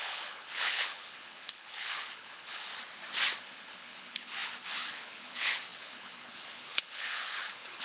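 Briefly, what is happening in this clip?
Dry twigs rustling and snapping as they are handled and pushed into a small steel wood stove's firebox.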